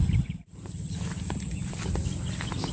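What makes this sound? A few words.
wind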